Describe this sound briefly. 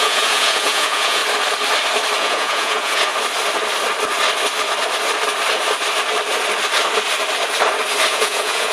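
Husqvarna walk-behind concrete floor grinder running steadily, its grinding head abrading the slab: a constant grinding rasp with a whine through it and scattered light ticks. It is grinding water-damaged surface concrete down to sound concrete.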